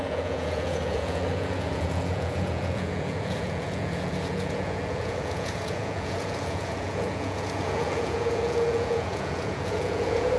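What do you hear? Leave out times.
Heavy diesel trucks labouring slowly up a steep hairpin under load.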